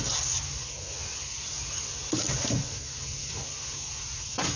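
Small metal parts clicking and knocking against a workbench as tie rod hardware is handled: a few sharp clicks, the loudest about two and a half seconds in and a quick cluster near the end.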